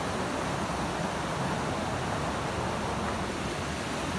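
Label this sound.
waterfall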